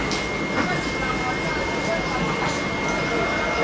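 Outdoor market ambience: faint chatter of voices over a steady background noise, with a thin, steady high-pitched tone running through it.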